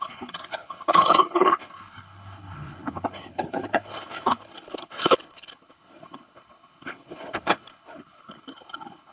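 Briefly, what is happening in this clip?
Scattered metal clinks and clanks as a small steel tool-bit grinding fixture and the cutter grinder's head are handled and adjusted by hand.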